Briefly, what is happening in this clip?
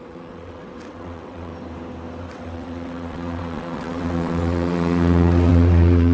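A car passing on the road.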